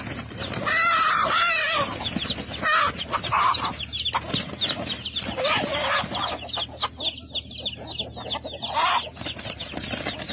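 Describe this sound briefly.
A hen squawking loudly in distress while a bird of prey grapples with it, with wing flapping.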